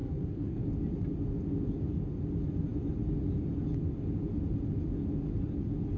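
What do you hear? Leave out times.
Steady in-flight cabin noise of an Airbus A320-232 from a window seat over the wing: the low, even rush of airflow and its IAE V2500 turbofan engines, with a faint steady high whine above it.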